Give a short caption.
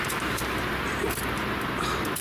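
Small wood fire of shavings and split kindling catching, with a few sharp crackles and pops over a steady hiss.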